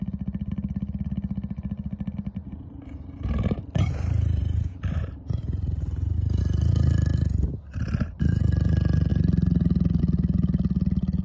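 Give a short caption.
Leopard growling: a low, steady, pulsing rumble in long stretches, broken by brief pauses several times.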